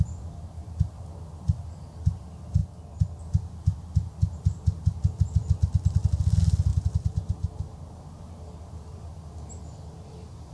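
Male ruffed grouse drumming on a log in his mating display: deep, low wingbeat thumps begin slowly, less than a second apart, then quicken steadily into a fast whir that swells and then stops about seven and a half seconds in.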